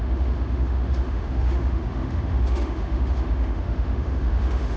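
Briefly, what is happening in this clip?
Steady low engine drone of a cargo ship under way, heard on the open deck, with a few faint brief knocks.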